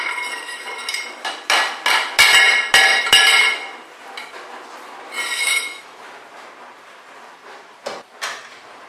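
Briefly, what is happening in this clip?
A metal tube knocked down over a bicycle fork's threaded steerer to seat the headset crown race.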